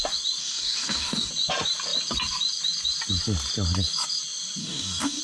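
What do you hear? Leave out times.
Night insects chirping.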